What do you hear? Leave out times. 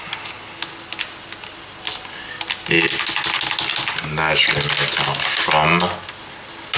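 Typing on a computer keyboard in quick runs of keystrokes.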